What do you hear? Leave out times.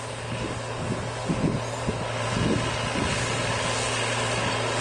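New Holland T6050 tractor's diesel engine running steadily under load while it drives a rotary tiller through the field, growing louder as the tractor comes closer.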